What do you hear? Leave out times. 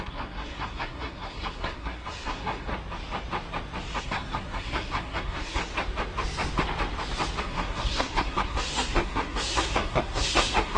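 GWR Saint class 4-6-0 steam locomotive 2999 'Lady of Legend' working a train, its exhaust a rapid, even chuffing that grows steadily louder as it approaches.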